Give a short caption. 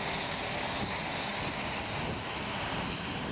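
Claas Jaguar self-propelled forage harvester running hard, a steady loud mix of engine and chopping-and-blowing noise.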